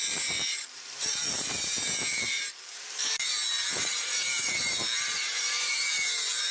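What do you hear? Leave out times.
Electric angle grinder with a flap disc grinding a steel blade.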